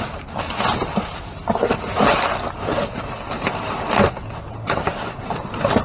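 Rubbish being handled and shifted in a dumpster: irregular rustling and scraping with scattered knocks, the loudest about three and a half seconds in.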